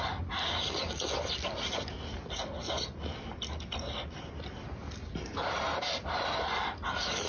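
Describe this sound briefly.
A person eating close to the microphone: slurping and chewing hot, chili-oil-soaked dumplings, with breathy blowing and sharp breaths in between.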